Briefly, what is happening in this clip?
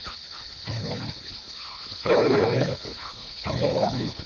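A Siberian husky and an Australian cattle dog play-fighting.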